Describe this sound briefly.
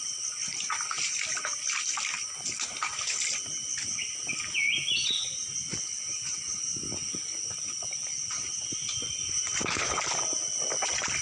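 Forest ambience.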